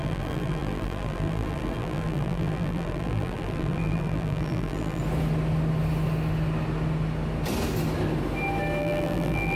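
Jakarta MRT train car interior: steady running noise with a low hum as the train comes to a stop, a single sharp burst about 7.5 s in, then a repeating door chime of short beeps as the doors open.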